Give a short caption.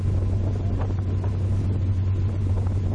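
Fiat 850 Spyder's rear-mounted four-cylinder engine being driven hard through an autocross course, heard from the open cockpit with heavy wind on the microphone.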